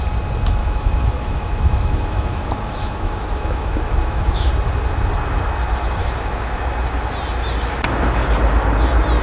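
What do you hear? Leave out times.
Scattered short, high bird calls over a steady low rumble.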